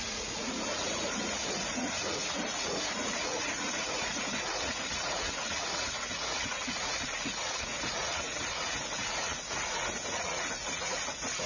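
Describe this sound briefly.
High-pressure washer wand spraying a jet of water onto a truck's cab and bumper: a loud, steady hiss of spray with water spattering off the metal.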